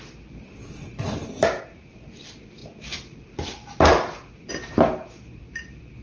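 Kitchen knife cutting into the skin of whole mullet on a silicone mat in several short strokes, then sharp knocks of the knife and a ceramic bowl being handled, the loudest about three and a half seconds in and another about a second later.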